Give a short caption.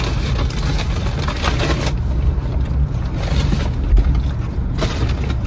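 Eating and the rustling of fast-food wrappers and paper bags.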